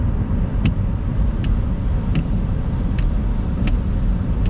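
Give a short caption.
Steady low rumble of a car's tyres and engine, heard from inside the cabin while cruising on a wet road.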